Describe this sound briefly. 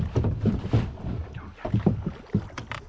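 Irregular knocks, bumps and clatter of gear and hands against a plastic kayak's hull during the struggle with a hooked fish, in an uneven series with no steady rhythm.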